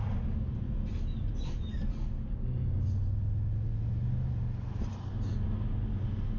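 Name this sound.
car engine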